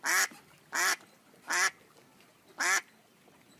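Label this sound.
bird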